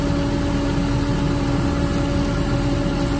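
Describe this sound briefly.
Tilt-tray tow truck's engine idling with a steady, even hum.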